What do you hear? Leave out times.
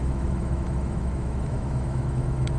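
Car engine running, heard from inside the cabin.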